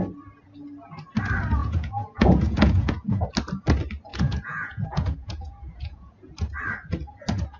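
Typing on a computer keyboard: a run of quick, irregular key clicks, with a few dull thumps in the first few seconds.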